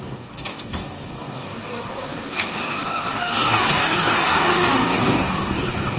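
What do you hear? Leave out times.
Engine and road noise from a vehicle riding along a street, with other traffic passing.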